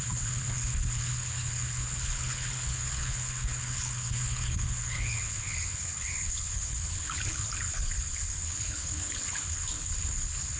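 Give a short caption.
Tropical riverside ambience.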